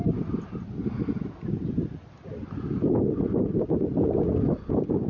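Wind buffeting the microphone, a gusty low rumble that dies down briefly a little before the middle and swells again in the second half.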